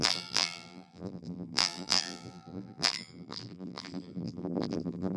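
Revolver shots fired in a quick string at steel targets, each crack followed by the ringing clang of a struck steel plate.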